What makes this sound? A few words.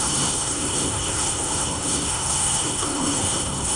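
ultrasonic probe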